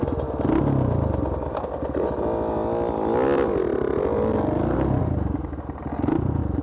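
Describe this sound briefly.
Dirt bike engine being ridden on a trail, its pitch rising and falling with the throttle.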